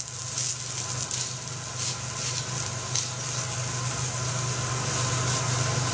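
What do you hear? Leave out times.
Lobster meat sizzling on a steel teppanyaki griddle, with a spatula and fork scraping and tapping the hot plate in scattered clicks, over a steady low hum.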